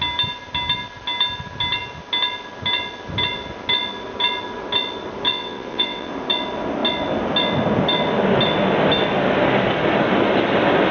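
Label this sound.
freight train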